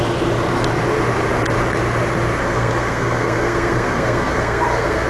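Steady running rumble of an Amtrak Silver Meteor passenger coach at speed, heard from inside the car, with a low steady hum. A few light clicks come about a half to two seconds in.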